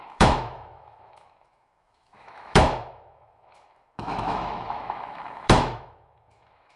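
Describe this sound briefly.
Rifle gunfire from inside a bare concrete room, each shot sharp and loud with an echoing tail.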